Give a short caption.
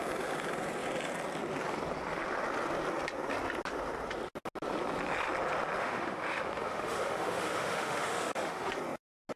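Skateboard wheels rolling on smooth concrete, with sharp clacks from the board's tail popping and landing on the ground. The sound drops out briefly several times.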